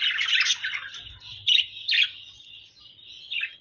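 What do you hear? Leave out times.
A flock of budgerigars chirping and warbling in a dense, continuous chatter.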